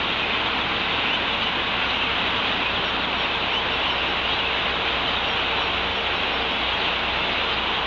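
Steady, even hiss of background noise from the nest camera's microphone, brightest in the upper middle range, with no distinct calls or knocks.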